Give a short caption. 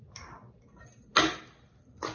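Metal spoon clinking against a stainless steel mixing bowl as chopped vegetables are stirred: a few sharp separate clicks.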